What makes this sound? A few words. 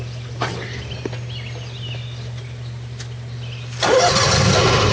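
lawn mower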